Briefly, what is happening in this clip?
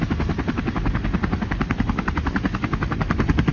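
Helicopter in flight, its rotor and engines running steadily with a fast, even blade chop over a deep low drone.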